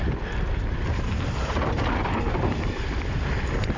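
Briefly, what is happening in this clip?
Wind buffeting the microphone of a camera on a mountain bike descending a dirt trail at speed, with the Yeti SB150's knobby tyres rolling over loose dirt and stones and the bike clattering over bumps.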